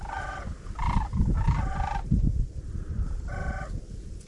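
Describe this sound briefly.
Sandhill cranes calling overhead.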